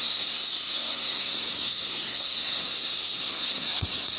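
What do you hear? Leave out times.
Live riverside sound in shallow water: a steady high hiss.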